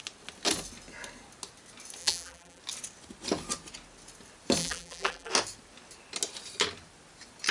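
Irregular small clicks and clinks of a 3D-printed plastic watch movement being handled and taken apart with a small tool, its piano-wire hairspring and balance lifted out.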